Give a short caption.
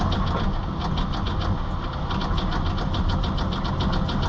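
Engine running steadily.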